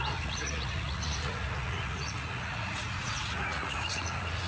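Steady low outdoor rumble with faint bird chirps scattered through it.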